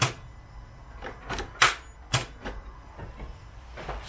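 Starter solenoid on a 1.6 diesel Ford Focus clicking as the key is turned: a handful of sharp, irregularly spaced clicks, a few louder than the rest, with no cranking. The starter motor itself does nothing at all, the no-start fault being traced through the starter circuit.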